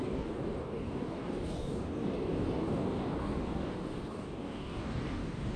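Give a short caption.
Surf breaking and washing up the sand, with wind buffeting the microphone in a steady low rush.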